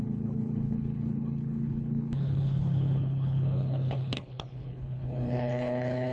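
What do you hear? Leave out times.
Car engine running under load.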